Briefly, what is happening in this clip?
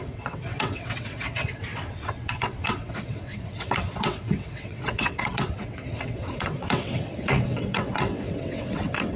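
A metal wrench clicking and scraping on a nut on a rusted threaded rod, in many sharp, irregular clicks, as a stiff, seized nut is worked loose.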